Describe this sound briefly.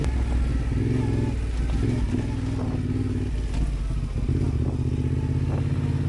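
Adventure motorcycle's parallel-twin engine running under way on a dirt road. Its note shifts several times as the throttle is opened and closed.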